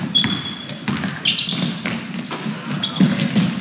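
A basketball bouncing on a hardwood gym floor during play, with repeated thuds, and sneakers squeaking on the boards several times, loudest about one and a half seconds in.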